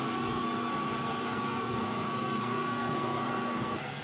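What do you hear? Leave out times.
Drill press motor starting with a quick rising whine and running at a steady pitch while a number 53 drill bores a small hole in a brass bevel gear.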